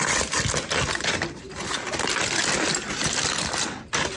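Aluminium foil crinkling and crumpling as it is pulled open by hand, in short irregular rustles.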